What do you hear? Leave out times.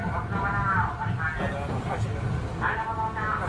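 A voice speaking throughout, over the steady low rumble of a commuter electric train running on the track.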